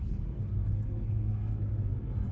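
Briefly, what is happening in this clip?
Car cabin noise as the car pulls away and gathers speed on a wet road: a low rumble of engine and tyres that grows steadily louder, with a few light ticks.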